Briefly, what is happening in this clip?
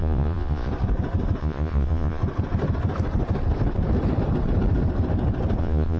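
Engine of a small outrigger fishing boat (bangka) running steadily, throttled down to idle while the longline is set, with water splashing along the hull.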